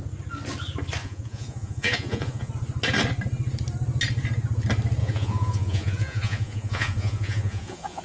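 A small engine running at a steady idle with a fast, even low pulse, cutting off suddenly near the end, with scattered light knocks and clicks over it.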